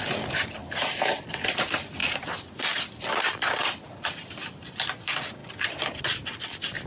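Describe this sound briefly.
Small green-handled scissors snipping through thin green paper, a faint, irregular run of short cuts as circles are cut out of the sheet.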